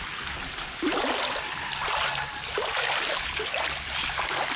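Water splashing and sloshing in a river in irregular bursts, about once a second, over steady flowing water.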